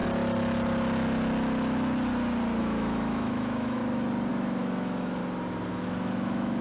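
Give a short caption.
Chevrolet Camaro convertible's engine held at high revs during a stationary burnout, rear tyres spinning. It is very loud and steady, with the pitch wavering up and down as the throttle is worked.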